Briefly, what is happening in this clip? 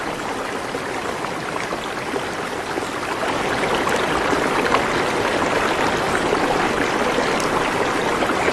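A shallow stream running over rocks.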